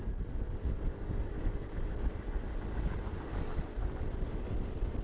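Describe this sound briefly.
Yamaha XMAX scooter running steadily at cruising speed, its engine drone mixed with wind rush on the rider's microphone.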